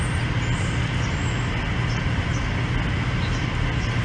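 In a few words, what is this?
machine hum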